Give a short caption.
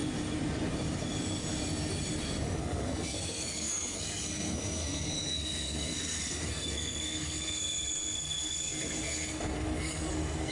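Heavy freight train of covered wagons rolling past close by, with a steady rumble of wheels on rail. High-pitched wheel squeal comes and goes over it.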